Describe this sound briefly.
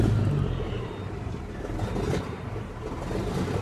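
Caterpillar 3406B inline-six truck diesel, rated 425 hp, cold-started after sitting for a week.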